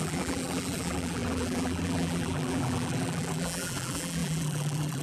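Diesel engine of a MAN TGM fire engine pulling away, its engine note rising and dropping in steps.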